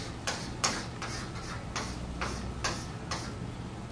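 Chalk on a blackboard: about eight short, unevenly spaced strokes and taps as lines are drawn.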